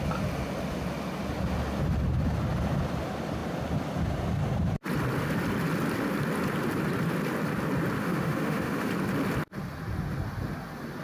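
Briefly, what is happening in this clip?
Fast mountain river rushing over rocks and stones, a steady noisy rush.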